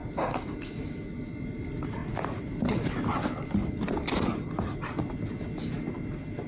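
German Shepherd puppy playing tug with a rope toy: irregular thumps and scuffles of paws on carpet and the toy being yanked, the loudest thump about three seconds in and a cluster just after four seconds.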